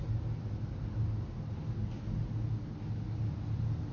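A steady low rumble, with a faint tap about two seconds in.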